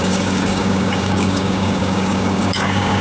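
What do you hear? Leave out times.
Bread machine with a mochi-pounding function running, its motor humming steadily as the paddle turns the ball of steamed glutinous rice in the pan.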